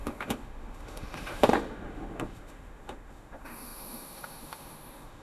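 Small clicks and knocks of handling at a Hornady case trimmer as a cordless drill driver is fitted to its cutter shaft, with one sharper knock about one and a half seconds in. A short high whine sounds about three and a half seconds in.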